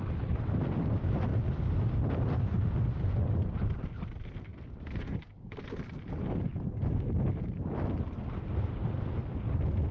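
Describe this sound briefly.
Wind rushing over a helmet-mounted action camera's microphone as a mountain bike rides down a jump trail, with tyre noise on the dirt and frequent knocks and rattles from bumps and landings.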